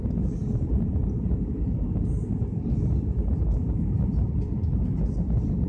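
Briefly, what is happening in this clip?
Steady, loud low rumble of an airliner's engines and rushing air heard inside the cabin during the descent to land, with a faint steady hum over it.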